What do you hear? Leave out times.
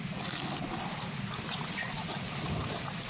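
Young cattle eating feed out of a plastic bucket: faint, irregular crunching, snuffling and knocks as their muzzles work in the bucket.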